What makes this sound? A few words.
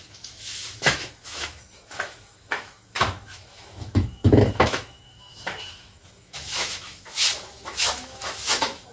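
broom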